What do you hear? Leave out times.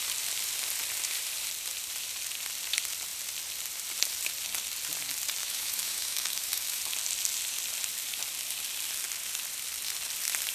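Raw chicken drumsticks sizzling as they are laid on a hot cauldron-lid griddle (sotttukkeong), with sharp clicks of metal tongs against the lid now and then.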